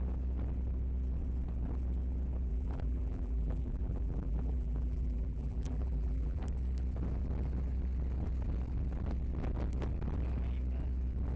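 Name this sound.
boat engine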